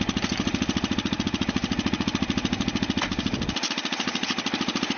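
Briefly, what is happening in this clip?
A small engine running loudly and steadily.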